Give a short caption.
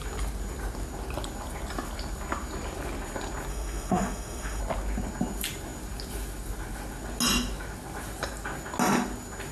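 A metal fork clinking and scraping on a ceramic plate of spaghetti. It starts with a few soft clicks.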